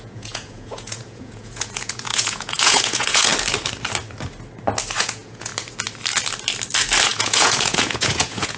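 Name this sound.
card pack wrapper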